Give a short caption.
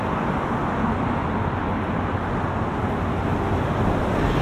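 City street traffic: a steady rush of road noise with several cars passing.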